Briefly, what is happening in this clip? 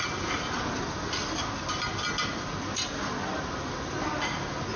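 Food sizzling on a teppanyaki steel hotplate.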